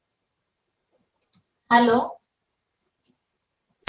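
Dead silence on a video-call line, broken about two seconds in by a single spoken "hello".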